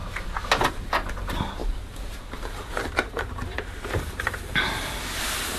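A few light knocks as a plastic tub is handled against the steel sandblasting cabinet, then, about four and a half seconds in, a steady hiss as 60–80 grit aluminium oxide blasting media starts pouring from the tub into the cabinet.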